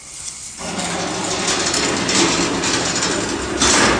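Passenger lift's automatic sliding doors closing. About a second in, the door drive starts with a steady mechanical noise and a low hum, and it ends near the end in a loud bang as the doors shut.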